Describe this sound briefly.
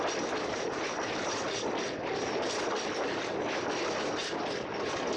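Container flat wagons of a freight train rolling past, a steady rumble and clatter of steel wheels on the rails with a faint high steady whine above it.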